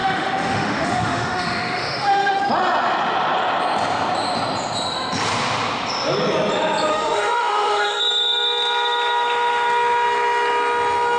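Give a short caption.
Sounds of a basketball game in an echoing gym: the ball bouncing on the court and players' voices.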